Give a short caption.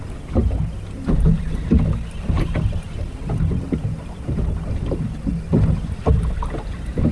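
Wind buffeting the microphone in an uneven low rumble, with irregular thumps of choppy water slapping against a small boat's hull.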